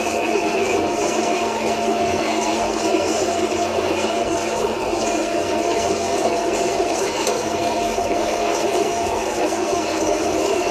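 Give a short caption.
Rowe Silver Screen popcorn vending machine running through its popping and vending cycle: a steady motor hum with a rattling mechanism.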